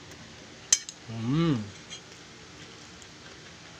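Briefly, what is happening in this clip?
Spoon and fork clinking and scraping against a glass plate while eating, as a few scattered sharp clicks.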